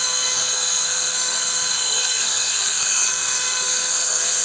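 CNC router spindle running with a steady high whine while its small engraving bit cuts into a slab of hardwood, over a dense hiss.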